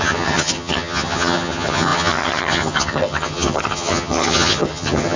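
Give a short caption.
Footsteps on loose scree: boots scraping over rock and stones clinking and knocking together at an irregular pace.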